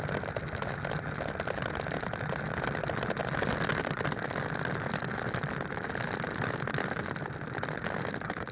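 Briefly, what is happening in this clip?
Radio-controlled toy car's electric motor and gears running with a steady high whine and rumbling wheel noise on tarmac, heard close up from a camera mounted on the car.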